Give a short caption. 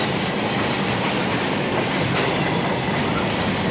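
WAG-9H electric locomotive hauling a freight train at speed.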